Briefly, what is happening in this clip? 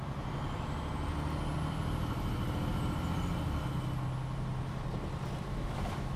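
MAN NG 313 articulated bus heard from inside on the move.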